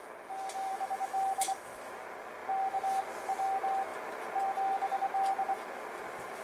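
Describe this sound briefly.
SBE SB-36 HF transceiver receiving a Morse code (CW) signal on the 20-metre band: a single steady tone keyed on and off in dots and dashes over band hiss, with a few crackles of static.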